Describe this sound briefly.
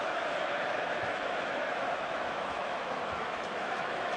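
Football stadium crowd: a steady din of many voices, holding an even level throughout.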